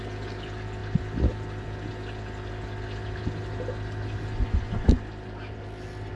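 A steady motor hum with water running, and a few short knocks about a second in and again between four and five seconds in.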